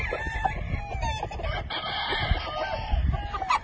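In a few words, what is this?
rooster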